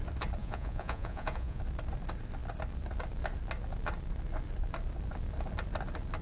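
Engine oil dripping from a loosened oil filter into a catch pan: a run of small, irregular ticks, several a second, over a low steady rumble.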